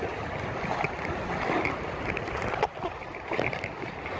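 Water rushing and splashing along a Hobie Wave catamaran's hull under sail, with wind buffeting the microphone. Two sharp knocks come a little after the middle.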